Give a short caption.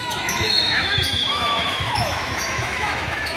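A basketball being dribbled and bouncing on a hardwood gym floor during a game, with the thumps echoing in the large hall among voices.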